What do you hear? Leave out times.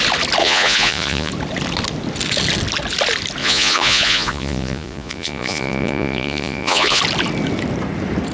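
Hooked redfish splashing and thrashing at the water's surface as it is reeled in.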